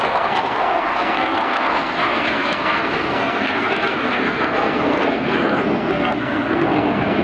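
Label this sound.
jet aircraft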